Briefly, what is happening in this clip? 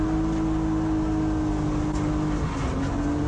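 BMW E36 328is's M52 straight-six held at high revs while drifting, with tyres squealing.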